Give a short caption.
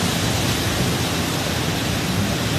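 Thunderstorm downburst: gale-force wind and driving heavy rain making a steady rushing noise, with a low rumble underneath.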